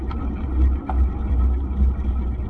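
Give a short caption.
Heavy, fluttering wind rumble on the microphone of a camera moving at cycling speed on a mountain bike, over tyre noise from rolling on a forest road, with a few scattered light clicks.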